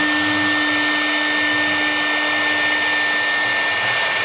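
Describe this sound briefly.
CNC wood router carving a relief into an MDF board, its high-speed spindle running steadily: a constant whine with two steady tones over the hiss of the bit cutting.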